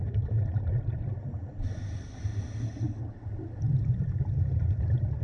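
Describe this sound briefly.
Scuba diver breathing through a regulator underwater: a short hiss on each inhalation.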